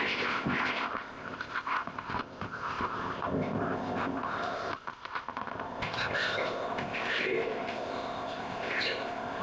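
Rustling and irregular clicks from a hand-held camera being moved and handled close to the body, with a faint steady hum underneath from about five and a half seconds in.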